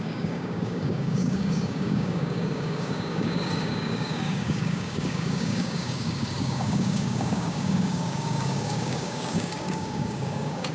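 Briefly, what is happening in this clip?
Honda Gold Wing motorcycle engine running steadily at low speed as it rides through a cone course and passes close by.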